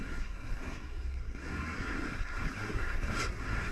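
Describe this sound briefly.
Dirt bike engine heard up close from an on-board camera, revving up and down over and over as the bike is ridden through a tight trail, under a constant rumble of bumps and wind on the microphone.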